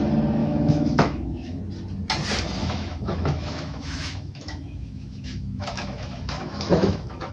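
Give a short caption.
Scattered knocks and light clatter from handling the plastic cabinet and circuit-board chassis of an old CRT television.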